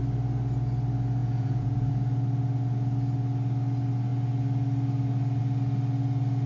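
Steady low hum of a running machine, unchanging in pitch and level.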